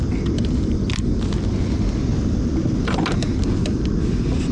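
A few sharp clicks and clacks from handling a baitcasting rod and reel, over a steady low rumble.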